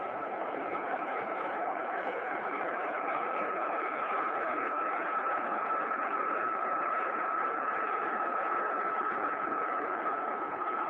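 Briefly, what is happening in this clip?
F-35B Lightning II jets' F135 turbofan engines running as the jets taxi, a steady rushing noise under a high, even whine. The sound grows gradually louder as the jets come closer.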